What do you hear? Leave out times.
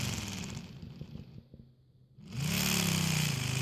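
Small electric motor spinning a Lego V6 engine model.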